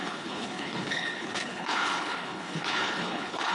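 Badminton rally: racket strings striking the shuttlecock in sharp cracks about two seconds apart, the loudest about two seconds in, with a brief squeak of a shoe sole on the court floor.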